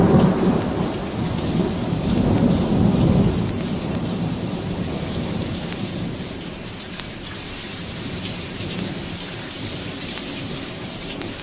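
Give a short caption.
Vinyl recording of a thunderstorm: steady rain.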